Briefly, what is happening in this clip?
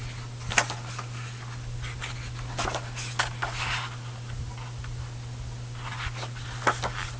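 Pages of a large hardcover photo book being turned by hand: faint paper rustles and soft slaps, several times, over a low steady hum.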